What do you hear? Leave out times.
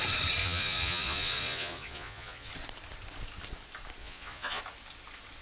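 Batter-coated water spinach leaves deep-frying in oil in a pan, crackling and sizzling.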